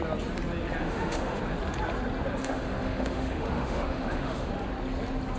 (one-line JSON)
{"title": "Aarau, Kronengasse, Evening, Schweiz - Kronengasse", "date": "2016-06-28 19:50:00", "description": "After Kirchplatz back in the streets the walk continues through the Kronengasse, where again some people in restaurants chat", "latitude": "47.39", "longitude": "8.04", "altitude": "386", "timezone": "Europe/Zurich"}